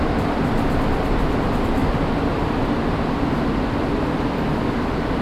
tokio, ueno station
inside the subway railway station. trains passing by and arriving, people passing by
international city scapes and social ambiences
23 July, 13:17